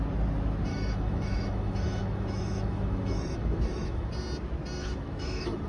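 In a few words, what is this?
ticket machine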